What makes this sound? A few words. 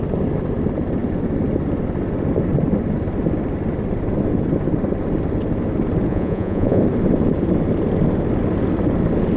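snowmobile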